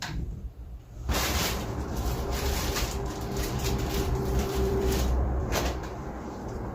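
Plastic bag rustling and crinkling for about four and a half seconds as a bagged loaf of sliced bread is handled. A sharp knock comes just after the start and another near the end as items are set down on a wooden floor.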